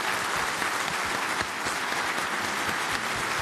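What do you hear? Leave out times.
Audience in a lecture hall applauding steadily.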